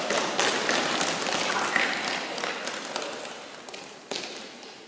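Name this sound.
crowd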